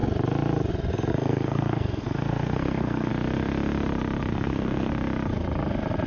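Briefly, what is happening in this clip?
Mini bike's Tillotson 225cc single-cylinder racing engine revving up and down as it is ridden hard around a slippery wet grass lap, the pitch rising and falling with the throttle.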